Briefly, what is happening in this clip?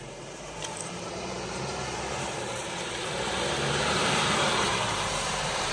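Mahindra Bolero 4x4 pickup's diesel engine pulling through deep mud, growing steadily louder as the truck approaches and passes close, with its tyres churning and splashing through the mud.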